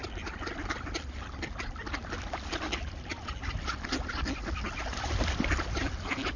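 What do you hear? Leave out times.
A flock of ducks quacking repeatedly while being fed, many short calls overlapping, over a low steady rumble.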